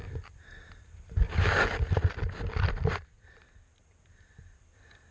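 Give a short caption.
KTM 450 XC-F single-cylinder four-stroke dirt bike engine revved in short, irregular bursts with scraping, as the bike is wrestled up a rock ledge.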